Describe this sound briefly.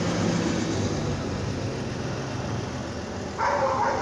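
Republic Services automated side-loader garbage truck's diesel engine running.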